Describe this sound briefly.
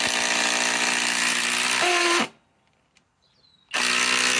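SKIL PWR CORE 20 cordless impact driver hammering a 6-inch TimberLOK screw into a wooden beam.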